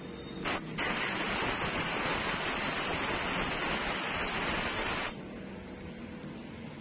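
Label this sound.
air blow gun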